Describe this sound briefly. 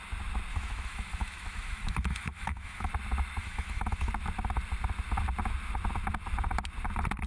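Mountain bike riding fast down a rough dirt trail: a steady low rumble of wind and rolling tyres, with frequent sharp clatters and knocks as the bike goes over bumps.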